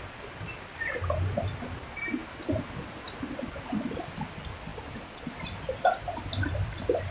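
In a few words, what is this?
river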